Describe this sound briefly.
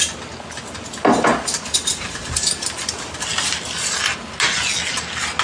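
Metal kitchen utensils clinking against pans: a few sharp clinks with a short ring.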